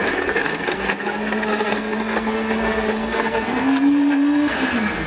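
JTC OmniBlend V high-speed blender running, blending banana and sour cherries into a smoothie. Its motor pitch steps up about three and a half seconds in, then it winds down and stops near the end.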